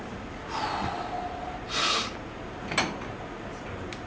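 A weightlifter's short, sharp hissing breath about two seconds in as he braces under a heavy barbell and lowers into a back squat, followed by a single sharp click about a second later.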